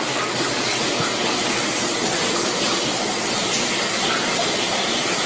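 Steady running water, with a few faint knocks, cutting off suddenly near the end.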